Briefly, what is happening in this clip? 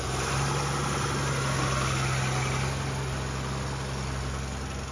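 Ford Cargo 0813 truck's diesel engine running close by, its speed rising and falling several times as the truck moves off.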